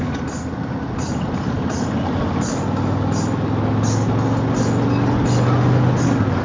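Harley-Davidson Street Glide's V-twin engine running as the motorcycle rides off and speeds up, with wind and road noise. The engine note climbs over a few seconds and drops back near the end.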